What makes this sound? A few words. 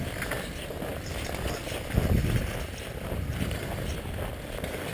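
wind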